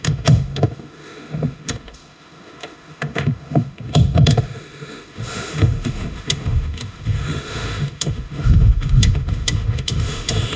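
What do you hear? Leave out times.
Ratchet clicking in uneven runs as a hex socket backs out the steering wheel's centre bolt.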